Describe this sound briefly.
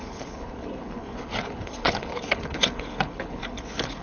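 Irregular knocks, clicks and clatter of an old wooden mantle clock case and its loose parts being handled and moved about on a table, some knocks sharp and loud.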